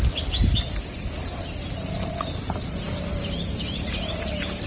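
Birds chirping, faint and repeated: many short, quick calls in a steady outdoor background, with a few low thumps about half a second in.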